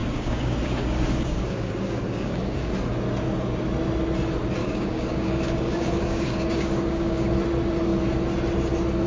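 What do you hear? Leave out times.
A JCB backhoe loader's diesel engine running, heard from inside the cab.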